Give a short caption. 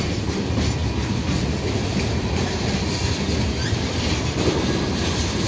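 Freight train rolling past at close range, its wheels clicking over the rail joints. Lumber-laden flatcars pass first.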